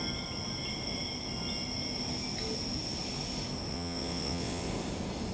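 Queensland Rail electric suburban train running, heard from inside the carriage: a steady rumble of wheels on the track with a high, steady wheel squeal that stops about four and a half seconds in.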